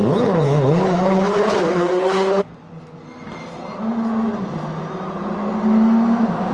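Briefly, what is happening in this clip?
Rally cars at full race pace: a Ford Fiesta rally car comes in loud, its engine revs rising and falling sharply through gear changes.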